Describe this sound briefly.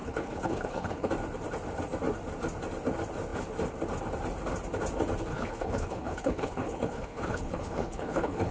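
Front-loading washing machine in its wash cycle: the drum turns and laundry tumbles through soapy water, making a steady churning with many small irregular knocks and splashes.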